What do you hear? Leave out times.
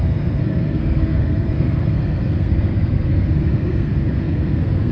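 Steady cabin noise of a Boeing 787-8 airliner in flight: a dense, even rumble of engines and airflow.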